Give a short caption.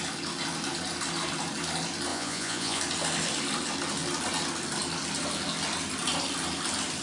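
Water running steadily from a tap into a copper bathtub, an even rushing sound.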